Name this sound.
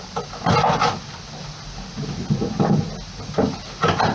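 cat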